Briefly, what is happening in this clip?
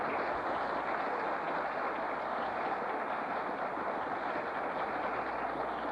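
A large crowd applauding steadily, on an old recording with little treble.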